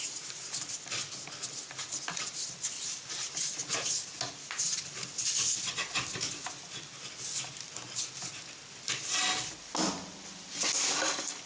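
Small clicks, scrapes and rubbing of a plastic angle grinder brush cover being handled and screwed back on with a screwdriver. A few louder sharp knocks come near the end.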